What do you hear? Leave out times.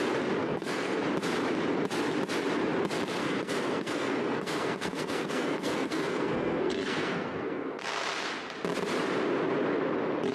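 Fireworks display of cakes (multi-shot firework batteries) firing rapid, near-continuous volleys of launches and shell bursts.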